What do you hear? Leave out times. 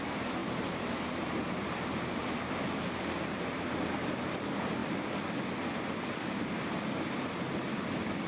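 Small motorboat under way: its engine running steadily, with water rushing along the hull and wind buffeting the microphone.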